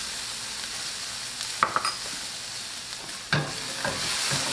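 Diced onions sizzling in oil in a stainless steel skillet. About three and a half seconds in, a spatula starts stirring them, scraping and knocking against the pan.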